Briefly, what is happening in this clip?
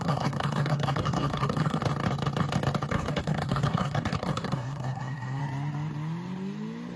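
Drag-racing VW Gol's engine held at steady high revs on a launch limiter, with rapid crackling pops.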